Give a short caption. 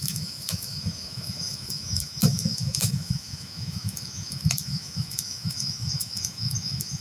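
Insects trilling steadily in a high, even pulse, with scattered sharp clicks and knocks.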